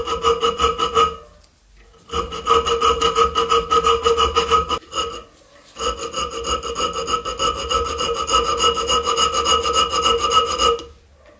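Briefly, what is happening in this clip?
Small metal file drawn back and forth across a steel knife blade, with the blade ringing steadily under long strokes broken by a few short pauses.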